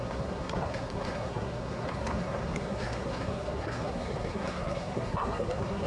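Pot of pasta water at a hard rolling boil on an electric coil stove: a steady bubbling hiss with scattered small pops and clicks, and one short clink a little before the end.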